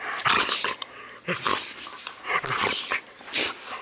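A black poodle making short vocal sounds while being handled. There are about four separate bursts, the loudest about half a second in and another near the end.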